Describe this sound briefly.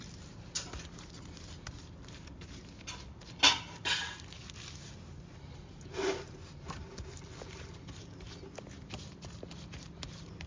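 Wet Ultracal 30 gypsum cement being dabbed and spread over a sculpture as a mold's beauty coat: many soft wet clicks and smacks.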